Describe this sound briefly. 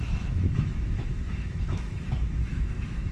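Freight train of tank wagons rolling past: a steady low rumble of steel wheels on rail, with irregular clicks over the rail joints and a couple of brief high wheel squeaks.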